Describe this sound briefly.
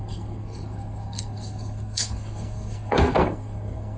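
Folding knives being handled on a rubber mat: a few short metallic clicks and light knocks.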